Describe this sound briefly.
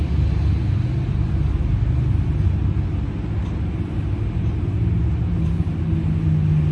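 Steady low background rumble.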